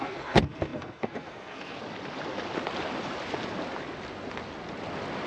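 Surf washing against jetty rocks with wind on the microphone, as an even hiss that grows slowly louder. A sharp knock comes a little under half a second in.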